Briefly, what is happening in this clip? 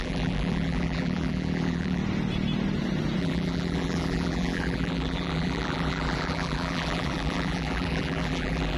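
Heavy road traffic passing close by: diesel container trucks and tanker trucks mixed with motor scooters, a continuous blend of engine and tyre noise whose low engine sound swells and fades as each truck goes by.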